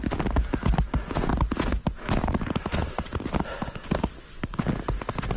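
Footsteps crunching through fresh powder snow, a quick irregular run of crisp crunches and clicks, with a low rumble on the microphone underneath.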